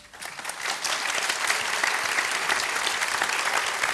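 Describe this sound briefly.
Audience applause.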